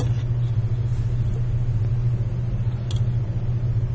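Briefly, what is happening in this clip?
Steady low hum.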